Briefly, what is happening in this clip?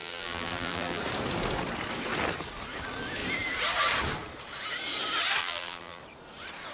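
Alta Motors electric dirt bike riding hard over dirt: the motor's whine rises and falls with the throttle over the noise of its knobby tyres and chain.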